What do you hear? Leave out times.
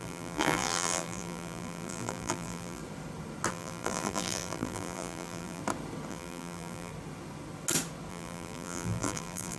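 Small magnet balls clicking and snapping together as they are handled and set down, with short rustling, scraping passages between the clicks.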